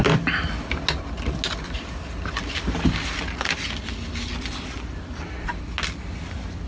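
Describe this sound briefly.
Scissors snipping as a small paper tag is cut out by hand, among scattered clicks and taps of paper and tools being handled on a cutting mat.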